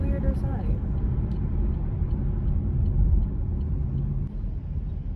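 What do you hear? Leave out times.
Steady low rumble of road and engine noise inside a moving car's cabin.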